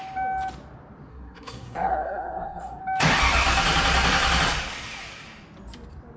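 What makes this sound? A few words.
car starter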